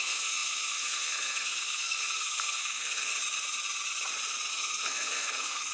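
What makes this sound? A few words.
insects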